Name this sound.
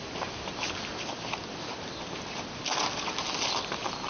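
footsteps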